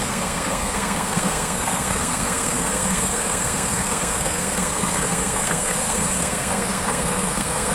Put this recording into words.
in the summer's grass, near streamlet